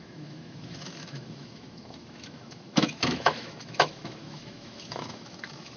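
Car cabin noise while driving, with four sharp clicks a little past the middle.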